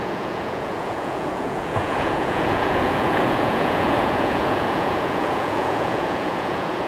Centro Comercial Oasis, P.º del Faro, Maspalomas, Las Palmas, Spain - Waves on the beach
Just the very soft white-noise sound of waves on the beach on our holiday last December. Found myself wondering where this recording was, and remembering the peace of just sitting by the sea and listening to its sighs. It was an amazing sunset at 5pm and we waited and watched while the last of the light sank away behind the waves. It was a holiday, so no fancy heavy equipment - just my trusty EDIROL R-09, still going strong.